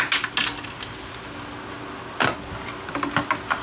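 Hand tools clicking and clinking against each other and the toolbox rack as they are handled and pulled from their slots: a few clicks at the start, one sharp knock about two and a half seconds in, and a run of light clicks near the end as a wrench is drawn out.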